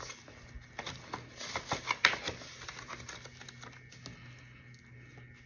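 Paper banknotes and the plastic pockets and pages of a ring binder rustling and clicking as they are handled, with a cluster of sharper clicks about one and a half seconds in, then quieter scattered rustles.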